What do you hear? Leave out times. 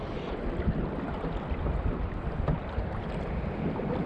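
Water lapping and splashing against a drifting kayak, with wind on the microphone.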